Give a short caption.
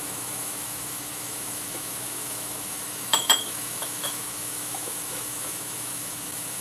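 Aluminium stovetop pressure cooker with a weighted valve, heating on a burner: a low steady hiss with a few small clicks and pops.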